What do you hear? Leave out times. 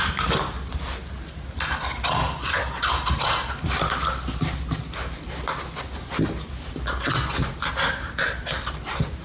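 Labrador puppy shifting about on a tile floor: irregular clicks and scuffs of its claws and paws on the tiles.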